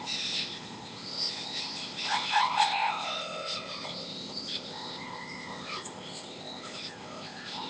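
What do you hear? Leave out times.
A rooster crowing several times, each crow a drawn-out call, over a steady high chirring of insects and scattered bird chirps.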